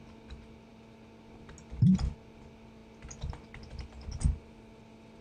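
Scattered clicks of computer keys being typed. There is a louder thump about two seconds in and a few more clicks between three and four and a half seconds, over a faint steady hum.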